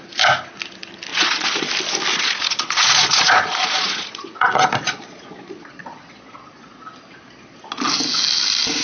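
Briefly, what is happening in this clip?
Paper towel rustling.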